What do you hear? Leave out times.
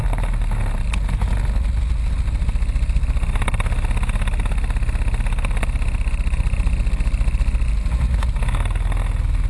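ATV engine running on a rough off-road trail, with a deep rumble and constant knocking and rattling from the machine jolting over bumps.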